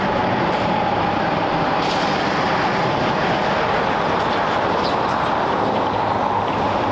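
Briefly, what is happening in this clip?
Heavy trucks passing close by.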